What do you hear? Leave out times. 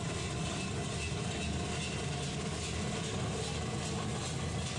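Metal spinning lathe running, a large sheet-metal disc turning on the mandrel under the forming roller: a steady mechanical hum with a bright hiss.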